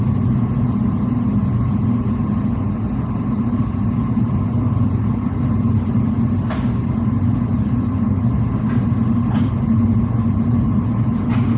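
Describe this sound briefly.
Steady low hum of a ship's machinery heard on the bridge while under way.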